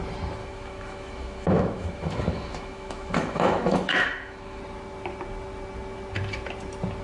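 Clicks and knocks of a metal parking brake release assembly being handled and fitted onto the pedal shaft of a Club Car Precedent brake pedal housing: a sharp knock about one and a half seconds in, a cluster of knocks around three to four seconds in, and one more near the end.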